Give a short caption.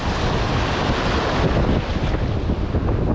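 Surf washing over a shallow reef flat, with wind buffeting the microphone.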